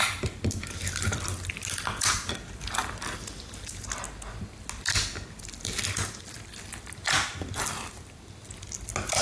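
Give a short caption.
Clear slime packed with small beads being pressed and squished by hand.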